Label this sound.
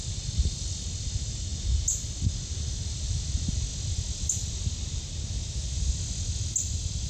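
cardinal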